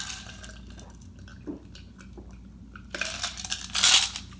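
Sips from a glass of drink, then handling sounds: a few light clinks, a loud rustling burst about three to four seconds in, and a sharp knock near the end as the glass is put down and something else is picked up.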